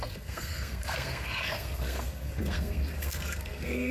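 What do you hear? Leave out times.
Muddy water sloshing and splashing in irregular bursts as a man wades and dips plastic bottles into it.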